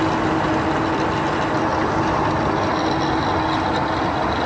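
Steady mechanical hum with a faint steady tone running through it that fades out about three seconds in.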